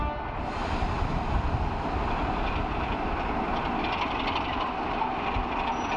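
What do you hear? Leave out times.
Classic British Rail diesel locomotive engine running steadily at close range.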